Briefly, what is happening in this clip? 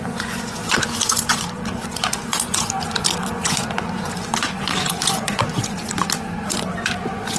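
Hands pressing into and kneading a tub of thick green slime, making a run of small crackles and pops.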